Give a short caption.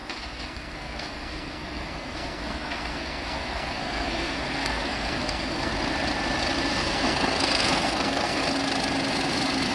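Class 37 diesel locomotives, English Electric V12 engines, hauling a heavy steel train under power. The engine note is steady.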